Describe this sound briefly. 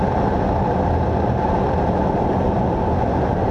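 Cessna 172's piston engine and propeller droning steadily, heard inside the cabin as a dense rushing noise with a low hum beneath it.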